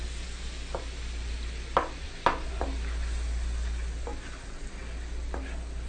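Butter and brown sugar sauce sizzling in a skillet as banana slices are stirred through it with a slotted spatula. The spatula knocks and scrapes against the pan about seven times.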